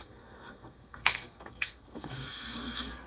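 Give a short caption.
Lobster tail shell being cracked and pulled apart by hand, close to the microphone: several sharp snaps.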